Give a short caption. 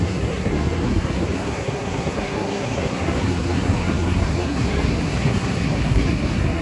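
Wind buffeting the microphone, a steady low rumble, over the continuous wash of ocean surf breaking on shoreline rocks.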